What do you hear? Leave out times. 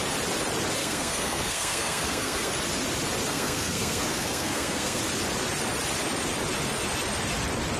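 Loud, steady wind noise on the microphone of a moving motorcycle, an even rush with no breaks.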